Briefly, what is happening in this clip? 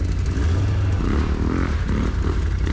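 Off-road engines running close by: a steady low rumble of quad bikes.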